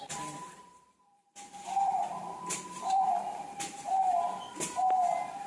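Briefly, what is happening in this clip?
A bird calling: after a quiet start.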